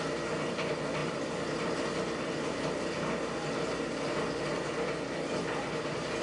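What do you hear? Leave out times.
SEM Model 2-SSD solid-state media disintegrator running steadily, its cutting chamber and dust filtration system going together as USB thumb drives are fed in and shredded. An even, loud mechanical noise with a steady hum.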